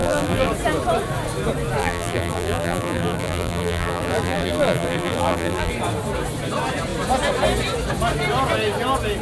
open restaurant area on place Jemaa El Fna, sound of steam and cooking pots, kitchen and restaurant ambience
(Sony PCM D50, OKM2)
Morocco, 24 February 2014